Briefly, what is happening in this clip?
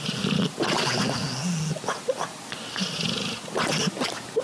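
A sleeping dog making soft rumbling snores and breathing noises in its sleep.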